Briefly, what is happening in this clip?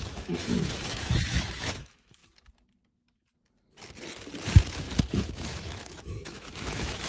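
Plastic wrapping crinkling and rustling as it is handled and pulled inside a cardboard box, in two spells.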